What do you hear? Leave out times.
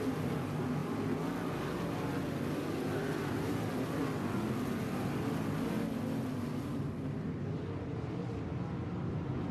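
A pack of 305 sprint cars' V8 engines running hard together, a loud continuous drone of several engines whose pitches rise and fall as the cars go round the dirt oval.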